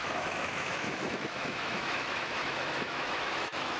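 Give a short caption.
Vintage fire engine and farm tractors driving past one after another on a wet road, their diesel engines running steadily, with tyre hiss from the wet surface.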